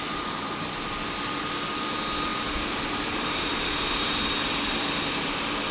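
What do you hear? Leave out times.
Boeing 787-9's GE turbofan engines running at low power as the airliner rolls along the runway and taxis: a steady jet rumble with a faint high whine.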